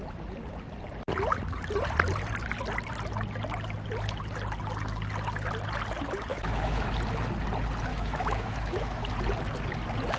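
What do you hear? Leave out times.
Shallow river water running over pebbles, trickling and gurgling with many small splashes.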